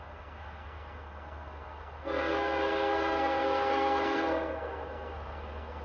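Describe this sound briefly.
Norfolk Southern diesel freight locomotive's multi-chime air horn sounding the grade-crossing signal: long, long, short, long, the last blast cutting off as the locomotive passes close by. A low diesel rumble runs under the horn as the train approaches.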